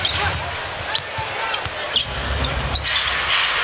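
Arena game sound: a basketball dribbled on the hardwood court, with a few short sneaker squeaks over a steady crowd murmur.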